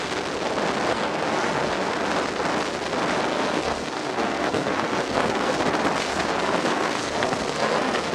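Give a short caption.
Wind rushing steadily over the microphone of a Suzuki SV650 motorcycle at riding speed.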